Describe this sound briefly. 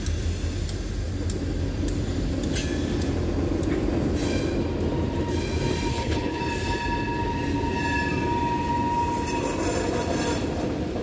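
Norfolk Southern coal hopper cars rolling past: a steady heavy rumble of wheels on rail, with squealing wheels that come and go.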